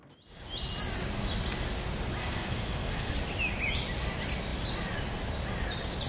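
Birds chirping over a steady outdoor hiss, starting suddenly about half a second in.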